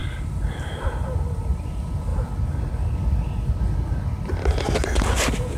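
Low steady background rumble, then a quick cluster of sharp clicks and rustles about four and a half seconds in: handling noise from the recording phone or camera as it is moved.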